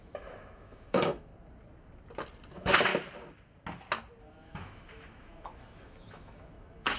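Knocks and clatters of a scoped rifle being handled and set up on a sandbag shooting rest, about four distinct knocks, the loudest about two and a half seconds in.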